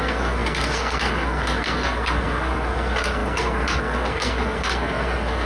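Model train cars rolling along the layout track, their wheels making irregular light clicks over the rail joints, over a steady low hum.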